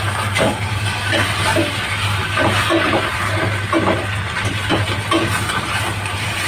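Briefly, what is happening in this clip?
Chicken pieces sizzling in a stainless steel saucepan while being stirred, the metal utensil clicking and scraping against the pot many times.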